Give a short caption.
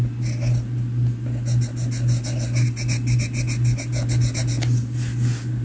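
Pencil scratching on sketchbook paper: scattered short strokes.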